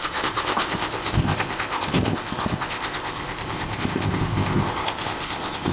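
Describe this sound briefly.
A dog panting faintly and rapidly.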